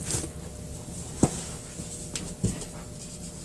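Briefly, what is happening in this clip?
Handling noise from a phone being moved and set down: several separate knocks and taps.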